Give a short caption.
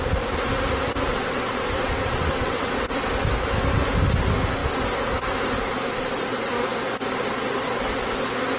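A honeybee swarm moving into a swarm trap box, many bees in flight giving a steady buzzing hum.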